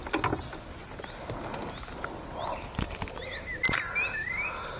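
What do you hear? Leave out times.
Small birds chirping in short calls, with a few sharp clicks or knocks between them.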